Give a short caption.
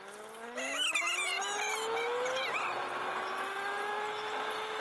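Car engine heard from inside the cabin, accelerating.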